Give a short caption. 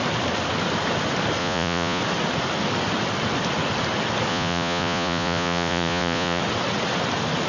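Mountain stream rushing over granite bedrock in small cascades, a steady unbroken rush of water.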